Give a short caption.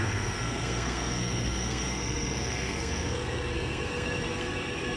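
Electric hair trimmer buzzing steadily as it cuts a tapeline at the hairline.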